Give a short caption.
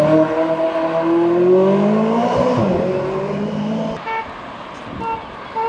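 An orange McLaren sports car's twin-turbo V8 runs steadily at low revs.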